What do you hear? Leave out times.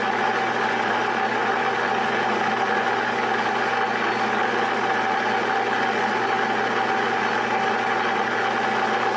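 A few sharp knocks as hands work at the lathe's collet chuck.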